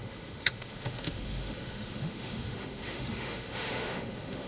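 Car-wash prep spray from a hand-held pressure wand hitting the car, heard from inside the cabin as a steady spraying noise, with two sharp clicks a little under a second in.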